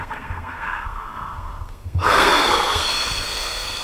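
A woman breathing while reading silently: soft breath noise, then a loud, long exhale starting about two seconds in and fading slowly.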